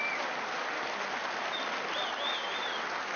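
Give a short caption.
Audience applauding steadily: a sustained ovation for a completed maximum break.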